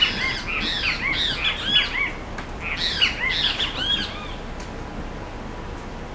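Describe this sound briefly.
Birds calling: rapid chattering runs of short, arched, high notes in two bursts.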